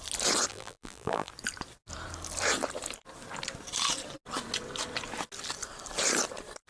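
Close-up crunching bites and chewing of crispy fried food, in a string of short takes that each stop abruptly about once a second.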